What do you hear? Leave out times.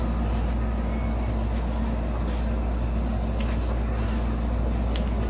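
A steady low hum, with faint light rustles and taps of paper sheets being flipped through by hand.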